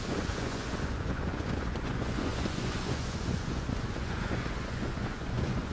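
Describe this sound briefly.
Wind buffeting the microphone and water rushing past the hull of a rigid inflatable boat running at speed over choppy sea, swelling and easing in gusts.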